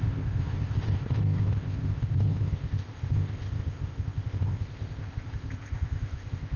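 Motorcycle engine running at low revs, its firing heard as a rapid, regular low pulsing.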